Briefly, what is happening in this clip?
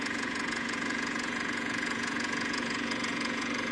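Film projector running: a steady mechanical whirr with a constant hum that does not change.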